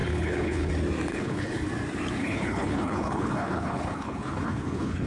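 Low steady outdoor rumble with a few short high chirps, one at the start and one about two seconds in.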